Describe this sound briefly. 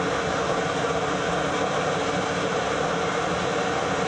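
SuperFlow cylinder-head flow bench running at full flow: a loud, steady rush of air drawn through a Chrysler Hemi cylinder head's port at peak valve lift, with a steady motor hum.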